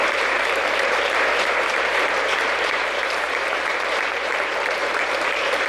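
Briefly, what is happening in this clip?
A large audience giving a standing ovation: many people clapping together, sustained and without a pause.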